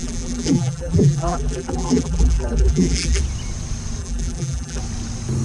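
Two heavy thumps on a bass boat's deck about half a second in, then lighter knocks, over a steady low hum, with faint voices.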